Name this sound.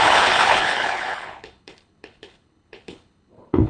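jigsaw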